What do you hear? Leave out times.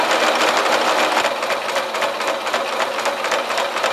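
Electric sewing machine running steadily, stitching a long straight seam.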